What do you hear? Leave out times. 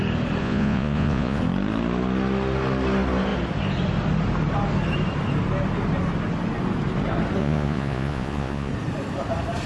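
Busy street traffic.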